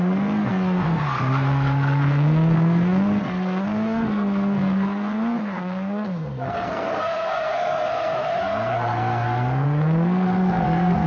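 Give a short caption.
Drift car, heard from inside, with the engine revving up and down over and over as the rear tyres squeal through long slides.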